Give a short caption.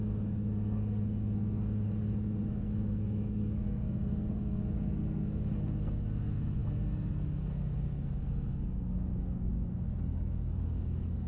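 Diesel regional train running, heard from inside the carriage: a steady low engine hum with rumble.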